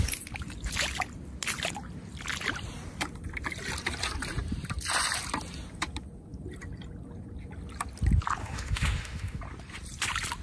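Shallow water sloshing and splashing in irregular bursts as someone wades through it.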